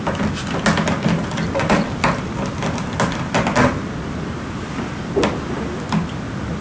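Bengal kitten playing at a carpeted cat tree with sisal posts: an irregular run of quick taps, scratches and rustles from its paws and claws, loudest partway through, then two single taps a little later.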